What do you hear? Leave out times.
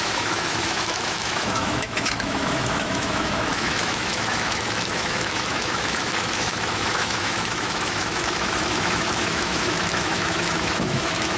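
Battered chicken pieces deep-frying in a large kettle of hot oil, a steady loud sizzle, while a wire mesh skimmer stirs and lifts them.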